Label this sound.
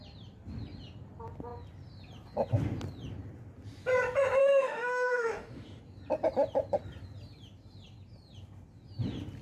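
rooster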